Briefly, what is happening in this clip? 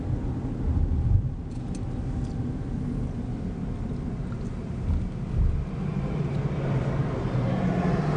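Low, steady rumble of a car driving along city streets, heard from inside the cabin: engine and tyre noise, with a few faint clicks.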